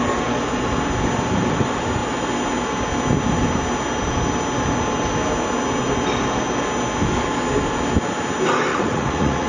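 CNC turning lathe running, a steady mechanical drone with a thin high-pitched whine over it. A brief louder noise comes about eight and a half seconds in.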